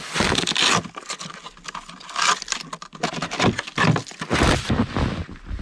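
Handling noises: a winter jacket rustling and crumpling, then a few sharp knocks and clunks as gear is handled.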